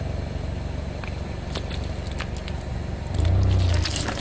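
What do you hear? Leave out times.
A car tyre rolling over and crushing a row of plastic skull-shaped cups filled with water beads: a run of sharp plastic cracks and snaps.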